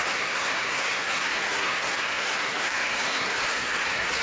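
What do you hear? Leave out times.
Concert hall audience applauding.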